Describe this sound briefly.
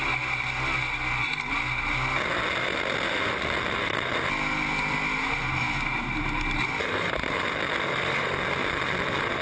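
Off-road race truck engine at racing speed, heard onboard, its pitch rising and falling with throttle and gear changes.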